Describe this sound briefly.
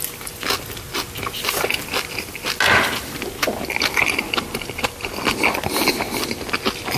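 A person biting into and chewing a crispy toasted sandwich roll, the crust crunching in irregular crackles.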